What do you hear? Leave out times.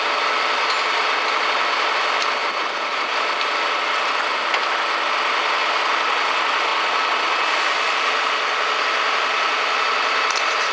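Fire engines running steadily at a fire scene, their engines and pumps making a constant whine over a dense hiss, with hose water spray mixed in.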